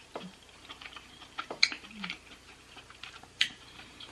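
Close-miked mouth sounds of eating king crab meat: sparse soft wet clicks and smacks from chewing, with a short closed-mouth hum about two seconds in.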